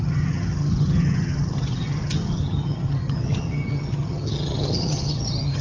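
Birds singing: high chirps and a buzzy trill over a low, uneven rumble, with a few sharp clicks.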